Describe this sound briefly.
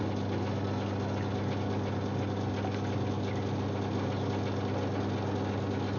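Steady low machine hum over a constant even hiss, with no change in level or pitch.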